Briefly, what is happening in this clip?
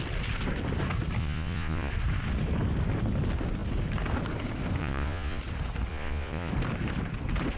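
Wind rumbling on a helmet camera's microphone during a fast mountain-bike descent on a dirt trail, with frequent clicks and rattles from the bike and tyres running over roots and stones.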